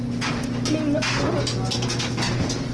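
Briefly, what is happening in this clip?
A puppy whimpering in a few short, wavering high-pitched whines, over a steady low hum and a run of sharp clicks and knocks.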